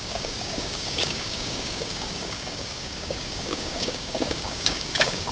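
Brown bears eating from a bait box: faint, scattered crunches and clicks of chewing, coming thicker in the second half, over the steady hiss of a trail camera's microphone.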